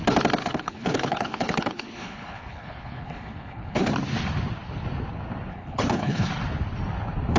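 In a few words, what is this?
machine gun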